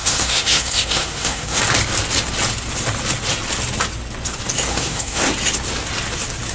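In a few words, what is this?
artificial foliage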